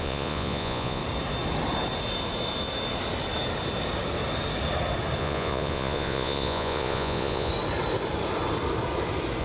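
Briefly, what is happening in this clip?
Boeing 747's jet engines at taxi power.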